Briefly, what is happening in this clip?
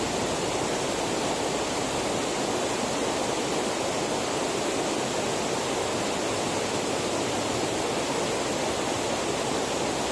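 Steady rushing of flowing water, an even unbroken noise at a constant level.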